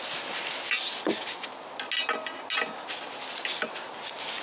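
Hand wrench clinking on the clutch pressure plate bolts as it is fitted and worked: a handful of sharp, separate clicks and knocks, most between about one and four seconds in.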